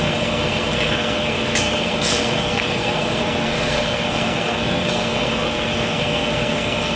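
Steady mechanical hum of room background noise. A few faint short clicks of eating come about one and a half to two and a half seconds in.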